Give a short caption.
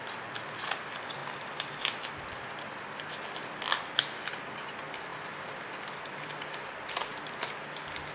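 Origami paper being handled and folded by hand: scattered crisp crackles and rustles as a paper corner is worked into a pocket.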